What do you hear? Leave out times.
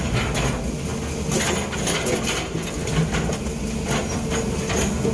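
Long-reach excavator's diesel engine running steadily under load, heard from inside the cab.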